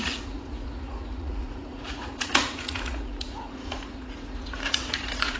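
Thin clear plastic clamshell fruit container being handled and opened, crackling and clicking in clusters of sharp crinkles, the loudest about two and a half seconds in. A faint steady hum runs underneath.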